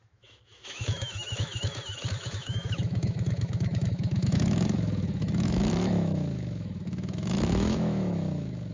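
Home-built 60-degree V-twin minibike engine with a makeshift stainless two-into-two exhaust, cranked over by a cordless drill and catching about half a second in. It then runs and is revved up and back down twice, easing back toward idle near the end.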